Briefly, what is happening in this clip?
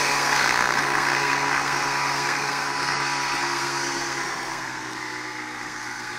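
Pegasus Cyclone AX2000 microlight's Rotax 503 two-stroke engine and propeller running on the ground.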